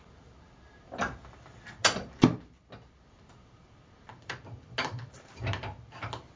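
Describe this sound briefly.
Steel tyre levers clinking and knocking against an aluminium motorcycle rim at irregular intervals, as a tyre is pried off by hand.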